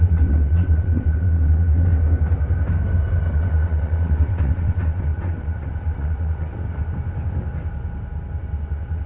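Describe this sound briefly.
Freight train of double-stack intermodal well cars rolling past close by: a steady low rumble of steel wheels on rail with repeated clicks of wheels over rail joints. A thin, steady high-pitched squeal of wheel flanges runs over the rumble.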